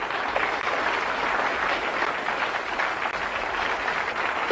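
Studio audience applauding: a steady wash of many hands clapping.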